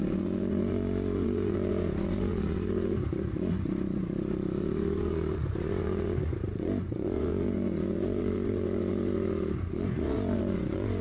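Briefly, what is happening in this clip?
Two-stroke dirt bike engine revving up and down with the throttle while being ridden over rough trail, with rattling from the bike.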